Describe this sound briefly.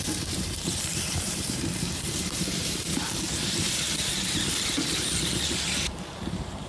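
Sausages sizzling on a steel grill grate over a wood campfire, a steady hiss with a few sharp pops.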